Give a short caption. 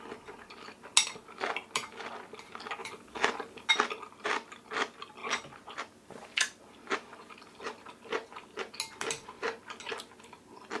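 Close-miked chewing of a mouthful of oyster rice soup (gulgukbap).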